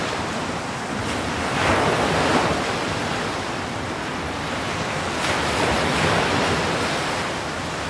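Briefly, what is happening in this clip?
Ocean surf.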